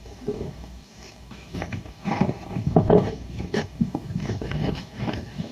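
A sheet of paper being handled and rubbed close to the microphone: irregular soft rustling, loudest about three seconds in.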